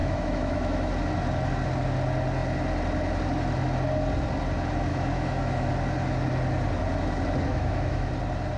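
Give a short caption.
Perkins diesel engine of a Massey Ferguson MF50E backhoe running steadily as the machine works its way along a gravel driveway, heard from the operator's seat.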